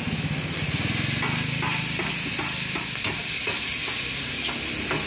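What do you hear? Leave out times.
Noodles sizzling in a large steel wok as they are stir-fried.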